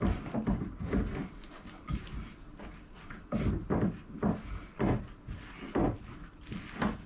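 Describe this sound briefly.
Hands kneading flour dough for boiled dumplings in a glass bowl.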